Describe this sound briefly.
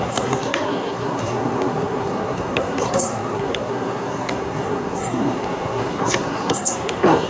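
Scattered short, high-pitched chirps and peeps, some sliding down in pitch, over a steady forest hiss.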